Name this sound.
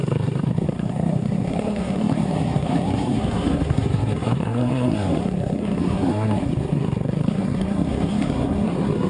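motorcycle engine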